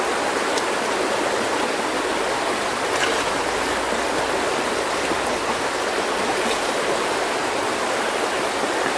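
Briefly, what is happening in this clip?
Steady rush of a small creek's flowing water, with a few faint taps.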